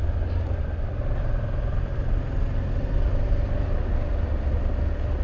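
Honda Transalp motorcycle running steadily under way, its engine drone mixed with a low, even wind rumble on the microphone.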